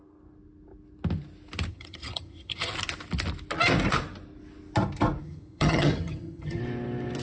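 A countertop microwave oven being loaded: a string of knocks and plastic clatters as the instant-rice tray is handled and the door-release button pops the door open, then a solid thump as the door is shut about five and a half seconds in. Near the end the microwave starts, running with a steady hum.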